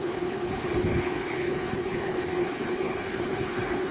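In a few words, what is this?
train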